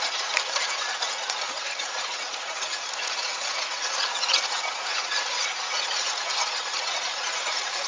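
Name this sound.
poker chips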